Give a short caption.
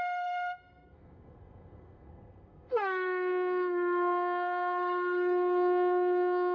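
Handheld compressed-air horn sounding two long blasts while carried past at walking pace.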